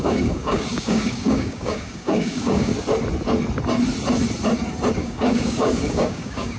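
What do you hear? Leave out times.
BR Standard Class 4MT 4-6-0 steam locomotive working hard up a steep gradient: a steady, rapid rhythm of exhaust chuffs with a hiss of steam, heard from a carriage behind it.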